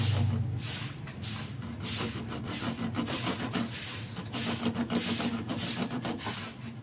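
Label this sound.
scraping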